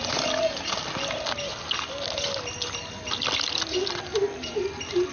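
Sliced brinjal being stirred by hand in water in an aluminium bowl: wet sloshing with many small clicks of the slices against each other and the metal, over a steady high-pitched whine.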